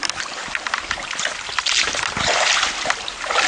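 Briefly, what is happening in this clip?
Shallow river water splashing and sloshing around a wading angler's boots as a hooked fish is drawn in and thrashes at his feet.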